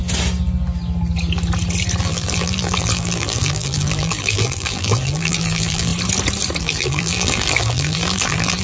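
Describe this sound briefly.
Water trickling into a plastic basin and splashing as hands wash a basin of freshly caught fish. Earlier, a plastic bag rustles as the fish are tipped into the basin.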